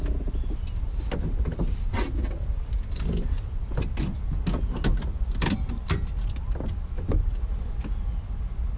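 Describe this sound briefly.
Clicks and knocks of switches and controls being worked in a Robinson R44 helicopter cockpit over a low rumble.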